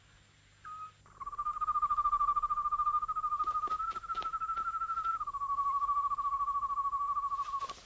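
A night animal's fast trill: one long, high, evenly pulsing call lasting about six seconds, which steps up in pitch partway through and then drops back down. A short note of the same kind comes just before it.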